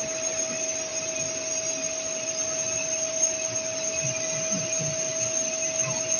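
CNC lathe running a turning cycle: a steady machine whine, one fixed tone over a hiss, without a break.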